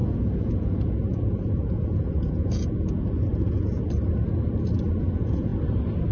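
Car driving along a highway, heard from inside the cabin: a steady, loud low rumble of road and engine noise.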